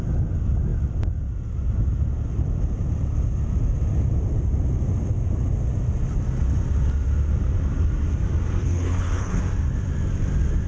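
Motorcycle riding along at speed: the engine runs steadily under a heavy low rumble of wind rushing over the microphone.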